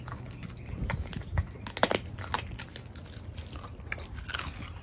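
Dog chewing and crunching a raw meaty bone, with irregular crunches from its jaws.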